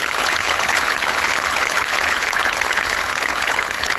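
Audience applauding: many hands clapping together in a dense, steady stream.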